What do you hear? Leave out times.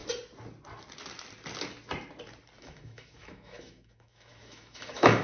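Packaging and detector parts being handled during an unboxing: rustling and light knocks.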